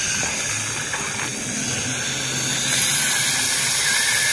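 Dental suction tube in the mouth drawing air with a steady hiss, getting a little louder about three seconds in.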